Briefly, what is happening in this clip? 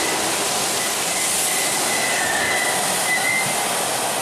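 Hanshin Railway vermilion-and-cream electric train accelerating out of the station past the platform.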